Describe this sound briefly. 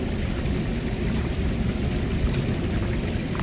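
Steady rush of running water.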